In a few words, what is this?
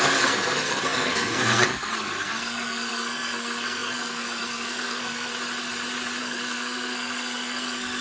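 blender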